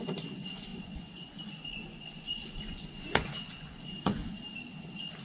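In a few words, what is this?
knock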